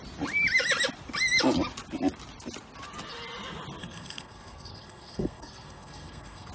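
A horse whinnying twice in quick succession, two short high calls with a wavering pitch about a second apart. A single soft knock comes later.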